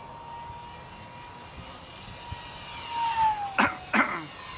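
Distant jet airliner, a Boeing 787-8 on approach, heard as a faint whine of several steady tones that slide down in pitch about three seconds in. Two coughs about half a second apart, a little before the end, are the loudest sounds.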